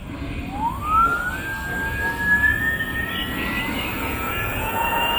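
A 48V/52V 1000 W brushless gearless direct-drive rear hub motor spins up its 700c wheel under power. It whines with several tones at once: the whine rises quickly about half a second in, then keeps climbing slowly as the wheel gains speed.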